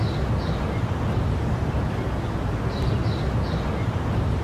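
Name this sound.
bird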